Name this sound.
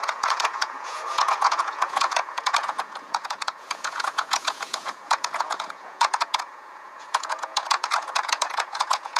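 clicking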